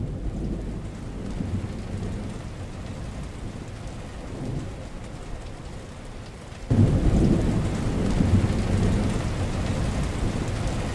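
Thunderstorm: heavy rain falling with rolling thunder. The storm steps up suddenly about six and a half seconds in, with a louder, deeper rumble, then cuts off abruptly at the end.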